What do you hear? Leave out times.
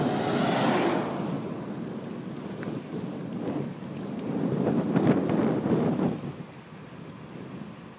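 Wind buffeting the microphone of a camera carried on a bicycle moving at speed.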